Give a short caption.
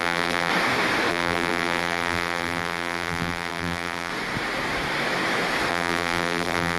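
Waves rushing and breaking against the wooden hull of a Viking longship under sail in rough sea, with wind buffeting the microphone.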